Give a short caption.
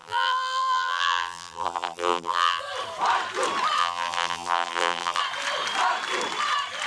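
Military recruits' drill: several long shouted calls.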